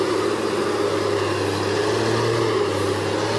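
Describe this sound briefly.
Heavy diesel engine of a truck-mounted borewell drilling rig running under load.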